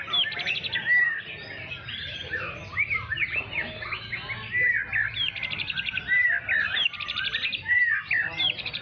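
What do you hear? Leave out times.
White-rumped shama (murai batu) singing almost without pause: a long, varied run of clear swooping whistles mixed with rapid trills.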